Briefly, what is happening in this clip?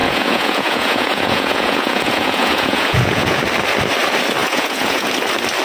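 Heavy rain falling steadily, a dense crackling hiss of drops striking the ground and surfaces.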